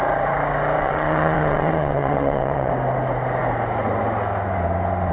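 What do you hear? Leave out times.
UAZ-469 off-roader's engine revving hard while drifting in circles on snow.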